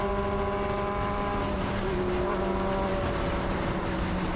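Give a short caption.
Motorcycle engine running while riding, over a steady rush of wind and road noise.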